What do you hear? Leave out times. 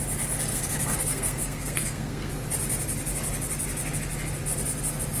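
Graphite pencil shading on drawing paper: repeated short scratching strokes as shadow is laid in, with a low steady hum underneath.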